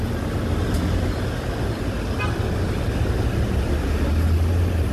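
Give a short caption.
Steady low engine and road rumble of a car in slow city traffic, heard from inside the vehicle.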